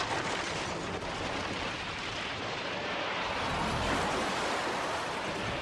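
Fire of burning timber props crackling, then, from about three and a half seconds in, the rushing rumble of an undermined tower collapsing.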